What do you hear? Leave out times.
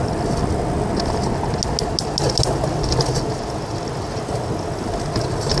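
Steady road and traffic noise picked up by a camera on a moving bicycle.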